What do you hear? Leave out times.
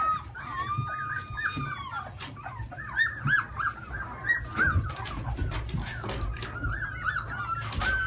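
A litter of young Australian shepherd puppies squeaking and whining together.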